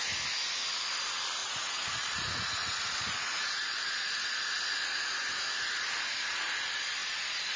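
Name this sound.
reciprocating saw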